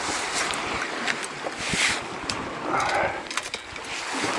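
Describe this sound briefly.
Sea water washing and surging against a rocky shore, with wind on the microphone. Scattered sharp clicks and knocks of rod and reel handling come through as a hooked fish is reeled in and lifted out onto the rocks.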